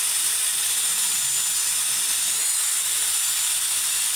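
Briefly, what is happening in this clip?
Electric drill with a wire cup brush, its trigger locked on, scouring rust off a steel hatchet head: a steady, loud scratchy hiss over a thin motor whine.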